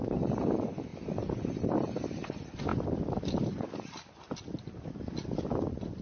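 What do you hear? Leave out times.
Mountain bike riding down a forest trail: tyres rolling and the bike rattling and clicking over bumps, with wind buffeting the helmet-camera microphone in repeated swells.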